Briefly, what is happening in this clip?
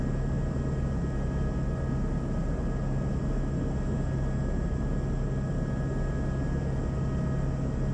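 Helicopter engine and rotor noise, loud and steady.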